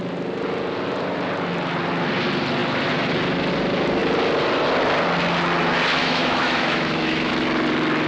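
Single-engine propeller aircraft running at full power as it takes off, a loud, steady engine drone whose pitch shifts a little midway.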